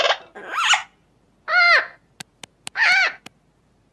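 Macaw calling: a harsh squawk that breaks off about half a second in, followed by three short pitched calls that rise and fall. Several sharp clicks are spread among them in the second half.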